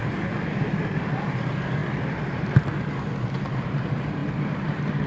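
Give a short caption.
Model railway train running on the layout: a steady rolling hum of motor and wheels on track.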